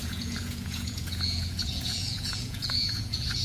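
A small screwdriver turns a screw in a plastic toy train's battery cover, giving faint scattered clicks. From about one and a half seconds in, a high wavering chirping joins over a steady low hum.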